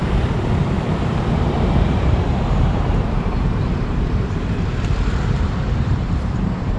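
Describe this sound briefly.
Road traffic.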